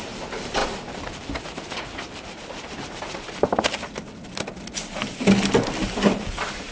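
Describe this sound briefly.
A hotel room door being unlocked and opened: a run of clicks and knocks from the lock and handle.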